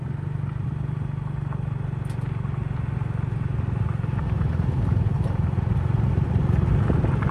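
Small motorbike engine running steadily while riding along a dirt road, with road and wind noise over it, getting louder over the last few seconds.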